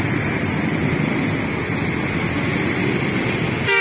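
A coach's diesel engine running as the bus pulls out and approaches, under steady road-traffic noise. A short loud horn toot comes right at the end.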